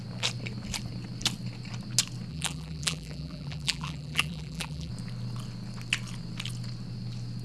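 Close-miked eating by hand, a mouthful of rice and side dishes: wet chewing with sharp, irregular mouth clicks and smacks, the loudest one a little before the end. A steady low hum runs underneath.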